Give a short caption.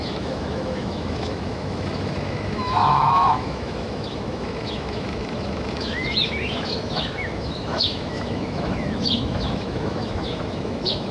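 Birds calling outdoors.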